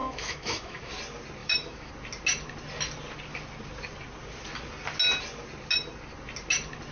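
Cutlery clinking and scraping against a dish while scooping up microwaved frozen chicken rice: about ten scattered sharp clicks over several seconds.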